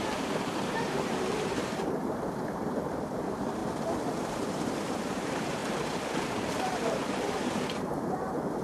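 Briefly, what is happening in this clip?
Polar bear splashing and thrashing in a pool, water churning and spraying without let-up.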